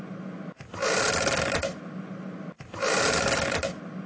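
Two short bursts of rushing, rustling noise, each about a second long, the first about a second in and the second near the end, over a faint steady hum.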